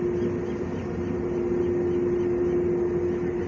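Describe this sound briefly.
Steady mechanical hum holding one constant low tone over a broad even rumble.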